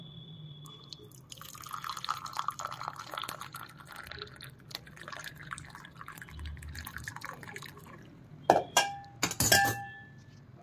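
Hot masala chai poured from a saucepan into a ceramic cup, splashing and frothing for several seconds. Near the end come two sharp ringing clinks, the loudest sounds.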